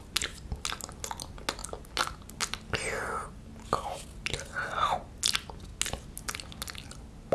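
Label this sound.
mouth sounds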